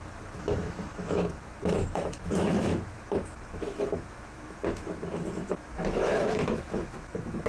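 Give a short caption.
Small metal parts, hand tools and a roll of electrical tape being picked up, handled and set down on a plastic folding table.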